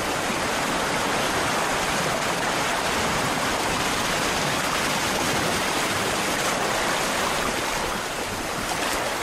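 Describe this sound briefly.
Waterside outdoor ambience: a steady rush of wind and waves with no tune or voice.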